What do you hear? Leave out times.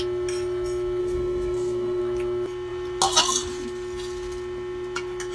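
Forks and spoons clinking and scraping against plates and a metal serving tray during a meal, in scattered short clicks, over a steady hum.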